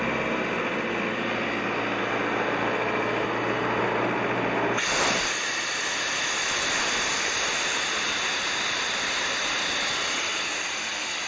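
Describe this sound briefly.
Sullair 185 CFM tow-behind air compressor running, a steady engine hum.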